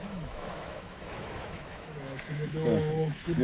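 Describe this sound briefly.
A steady, fairly quiet hiss of ants frying in an iron wok.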